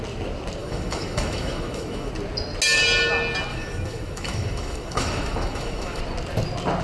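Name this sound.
bell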